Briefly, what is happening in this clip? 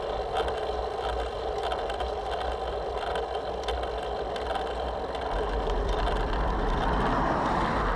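Riding noise of a road bicycle climbing, picked up by a handlebar-mounted camera: steady rumble of wind and road with a constant hum.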